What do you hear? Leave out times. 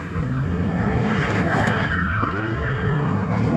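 Ford Mustang spinning donuts.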